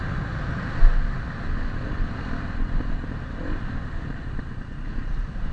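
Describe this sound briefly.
Motocross dirt bike engine heard from an onboard camera, revving up and falling back repeatedly as the rider works through the track, with wind rumbling on the microphone and a few sharp knocks from the bumps.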